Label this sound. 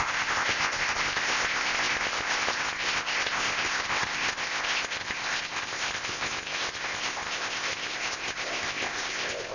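audience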